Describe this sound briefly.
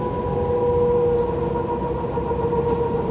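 Inside a Heuliez GX127 city bus at speed: a steady engine and road rumble.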